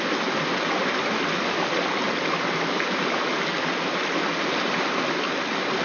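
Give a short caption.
Creek water running steadily over rocks, an even rushing wash with no breaks.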